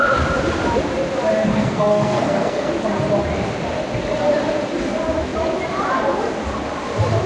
swimming pool lessons
Short recording of very busy pool with multiple lessons. England
pool, children